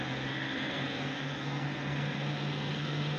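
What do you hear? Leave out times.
General Electric GE90 engines of a Boeing 777 running during pushback: a steady jet whine and hiss.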